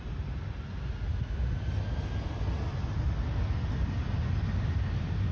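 Boeing 737-700's CFM56 jet engines spooling up for takeoff: a steady heavy rumble with a faint rising whine, slowly growing louder.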